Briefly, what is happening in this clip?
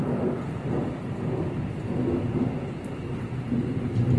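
A long roll of thunder.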